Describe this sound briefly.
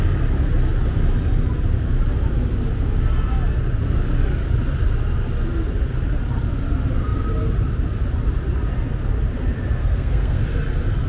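Busy street ambience: a steady traffic rumble with indistinct voices of people nearby.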